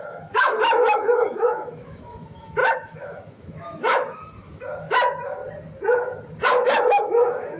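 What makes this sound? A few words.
dog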